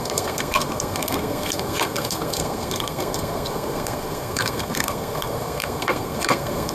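Irregular small clicks and taps of metal crocodile clips being snapped onto the battery contacts inside a Lego Technic Hub's plastic battery compartment, the sharpest click about six seconds in.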